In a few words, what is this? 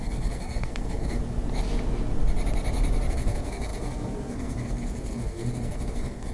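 coloured pencil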